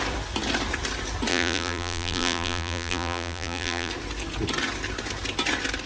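Small hard objects clattering and clinking repeatedly and irregularly.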